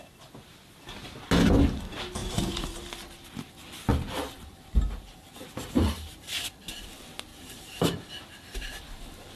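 Kitchen handling on a stainless steel counter. A glass mixing bowl clunks down hard about a second in and rings briefly, followed by a scatter of softer knocks and thuds from the dough and a wooden rolling pin being set on the counter.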